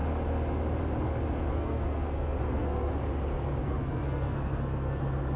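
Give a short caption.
Motor vehicle engine running steadily on the move.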